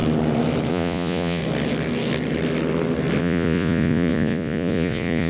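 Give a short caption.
A pack of racing motorcycles on an ice track, several engines revving up and down together as they pass, over a steady hiss.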